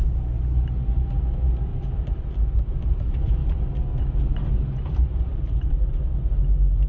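Car driving along a rough country road: a steady low rumble of engine and tyres, with scattered light ticks and rattles.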